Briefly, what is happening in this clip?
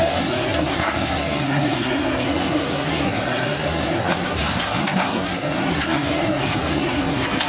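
Komatsu PC130F hydraulic excavator running steadily while working through broken concrete rubble, with scattered knocks and crunches from the bucket.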